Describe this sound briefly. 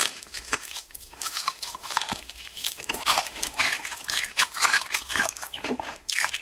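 Close-miked eating.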